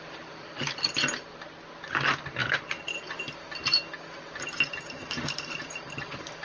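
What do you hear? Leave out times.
Scattered small clicks and taps of hands handling a small circuit board, wires and parts on a desk.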